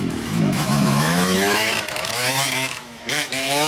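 Dirt bike engine revving hard several times, its pitch climbing with each rev and dropping back between them.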